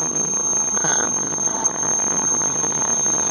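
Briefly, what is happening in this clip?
Piezo buzzer of a homemade laser-tripwire alarm circuit sounding one steady high-pitched tone.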